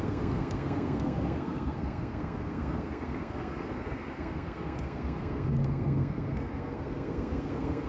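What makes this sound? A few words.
road traffic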